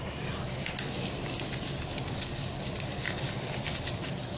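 Bouillon packet crinkling as chicken bouillon powder is shaken out over raw peanuts, giving scattered light crackles and ticks over a steady low hum.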